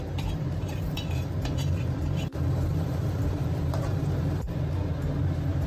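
Vegetables stir-frying in hot oil in an aluminium kadhai: a steady sizzle, with a steel spoon scraping and clinking against the pan now and then, over a low steady rumble.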